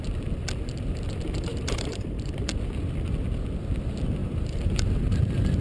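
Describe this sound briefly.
Mountain bike riding on dirt single-track: wind buffeting the GoPro microphone and tyre noise over the trail, with scattered clicks and rattles from the bike.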